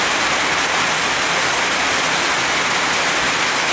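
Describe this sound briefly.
Heavy rain pouring steadily down on tree leaves, an even hiss.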